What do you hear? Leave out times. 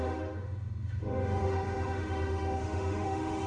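Diesel freight locomotive's air horn sounding in blasts for a road grade crossing.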